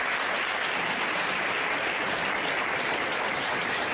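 Studio audience applauding, a dense, even clapping at a steady level.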